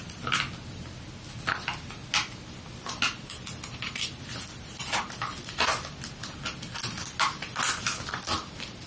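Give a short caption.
Scissors cutting through a self-adhesive rhinestone wrap sheet: a string of faint, irregular snips and clicks.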